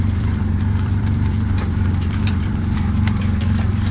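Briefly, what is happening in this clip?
A vehicle's engine running at a steady pitch, heard from on board, with scattered light clicks and rattles throughout.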